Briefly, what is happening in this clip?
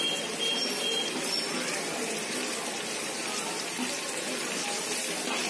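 Sliced onions sizzling steadily in hot oil in a nonstick frying pan as they brown, being stirred, with a few sharp clicks.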